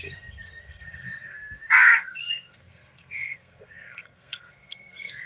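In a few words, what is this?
crow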